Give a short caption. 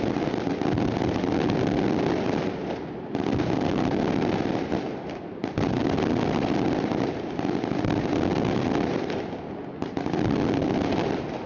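Daytime fireworks barrage fired from barges on the bay.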